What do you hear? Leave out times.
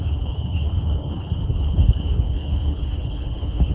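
Remote-control B-25 model's twin motors droning faintly as it flies away, over a steady high insect trill like crickets and low wind rumble on the microphone.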